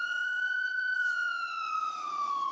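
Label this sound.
fire engine siren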